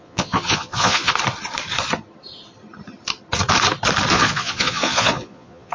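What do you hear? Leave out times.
Metal spoon scooping vanilla custard powder and tipping it into a glass bowl of milk: several bursts of scraping and crunching with sharp clicks of the spoon.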